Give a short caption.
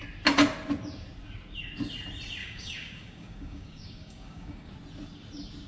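Metal hand tools clinking as a spanner works the bolts on a Royal Enfield Bullet.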